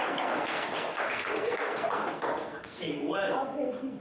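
Classroom noise of many children talking at once, mixed with a dense patter of clapping or tapping. Near the end this gives way to a single voice speaking.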